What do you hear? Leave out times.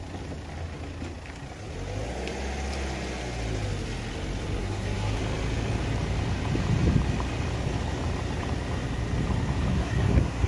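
Car driving on an unpaved road.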